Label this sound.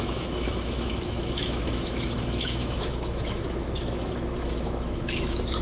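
pouring liquid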